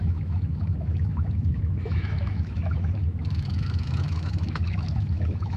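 Small boat's engine idling steadily, a low even hum, with faint water noise around the hull.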